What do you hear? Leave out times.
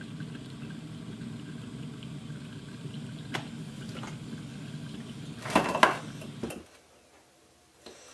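Russell Hobbs electric kettle rumbling steadily as it heats to the boil.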